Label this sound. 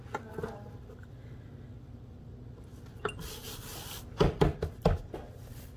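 dough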